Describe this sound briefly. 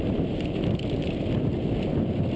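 Mountain bike rolling fast down a loose gravel track: tyres crunching and clattering over stones and the bike rattling, with a steady low rumble of wind buffeting the microphone throughout.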